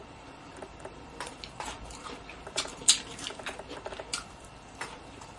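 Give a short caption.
Close-up eating sounds: biting into and chewing fried chicken wings, with scattered short wet clicks. A plastic fork taps and scrapes on a paper plate.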